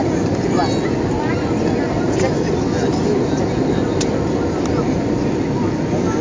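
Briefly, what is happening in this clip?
Steady cabin noise of a jet airliner in flight, heard beside the wing-mounted engine: a constant rush of engine and airflow with a faint steady hum. Low murmur of passengers' voices underneath, and a few short high-pitched squeaks.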